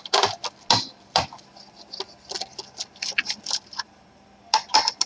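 Small screwdriver clicking and tapping on the screws that hold a laptop's copper heatpipe cooler as they are undone, an irregular run of small clicks with a few sharper taps.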